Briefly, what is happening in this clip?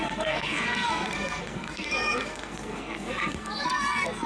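Young players' high-pitched shouts and calls across a football pitch, unintelligible and overlapping, over a steady low outdoor rumble.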